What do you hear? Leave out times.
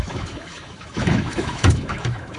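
Water dripping and trickling as a freshly caught squid is handled, with scattered knocks.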